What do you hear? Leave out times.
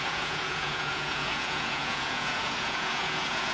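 A street-cleaning vehicle's engine running, with a steady hiss of a high-pressure water jet washing the pavement.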